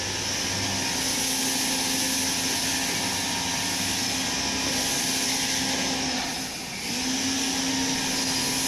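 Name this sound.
machine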